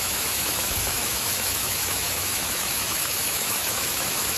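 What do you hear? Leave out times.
Steady rain falling, an even hiss with a couple of louder drop hits.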